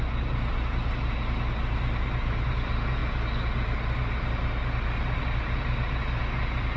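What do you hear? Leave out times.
The truck's 310 bhp turbo Euro 5 diesel engine idling steadily with a low rumble.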